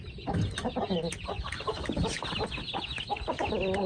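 Chicks peeping rapidly in high, short chirps, with chickens clucking and a few sharp knocks from the wooden coop door.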